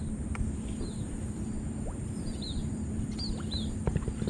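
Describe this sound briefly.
Outdoor ambience: wind rumbling on the microphone under a steady high-pitched drone.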